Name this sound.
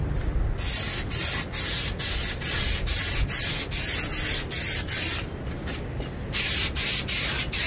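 spray can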